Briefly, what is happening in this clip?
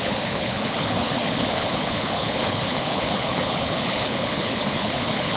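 Small waterfall on a brook pouring over rocks into a shallow pool: a steady, even rush of falling water.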